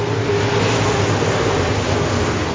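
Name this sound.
race car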